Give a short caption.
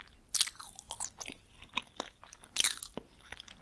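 Close-miked eating sounds of a person chewing moist dark chocolate cake with chocolate sauce. Sticky, wet mouth sounds and irregular sharp clicks keep coming throughout.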